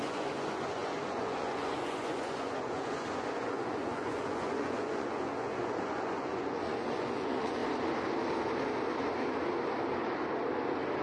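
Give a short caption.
A pack of dirt late model race cars running at speed on a dirt oval: many V8 engines blending into one steady, dense drone.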